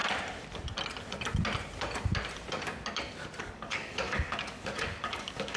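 Hand-pumped jack on a wire strain-test rig being worked to tension a high-tensile fencing wire: a run of light, irregular clicks and ticks, several a second, with a few dull knocks.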